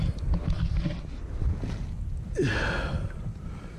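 Handling noise: a few sharp knocks and rustles over a low rumble, with a short breath about two and a half seconds in.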